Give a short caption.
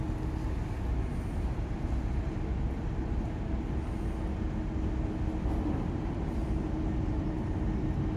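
Steady low rumble of a large ship's engines and machinery, with a constant droning hum on top.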